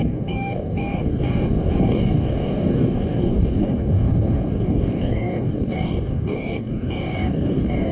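Paraglider variometer beeping about twice a second over steady wind rush, the sound of the glider climbing in lift. The beeps stop for a couple of seconds before the middle, then start again.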